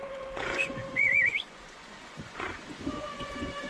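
Rain falling on a river, with a short wavering whistle-like call about a second in and a fainter one near the end, over a faint steady hum.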